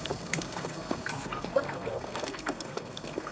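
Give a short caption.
Footsteps of a man walking slowly on a stone-paved alley.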